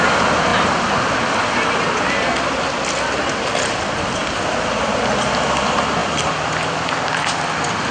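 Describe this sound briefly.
Steady outdoor city street noise: traffic and indistinct voices, with a few faint clicks.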